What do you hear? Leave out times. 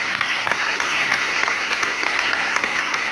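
Crowd applause.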